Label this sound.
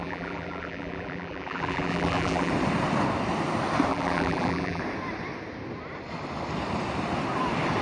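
ocean surf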